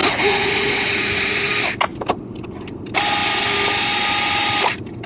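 Small power screwdriver driving two M3 screws into the 3D-printed plastic nose of the blaster. There are two steady whirring runs of under two seconds each, one after the other, with a pause and a few clicks between.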